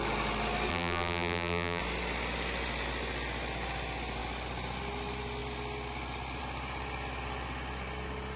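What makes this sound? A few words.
engine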